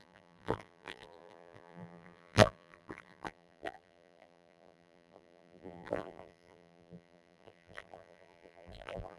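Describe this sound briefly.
Underwater pool sound.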